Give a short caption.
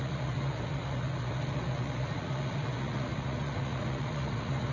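A steady low mechanical hum, even throughout, with a few faint clicks and knocks.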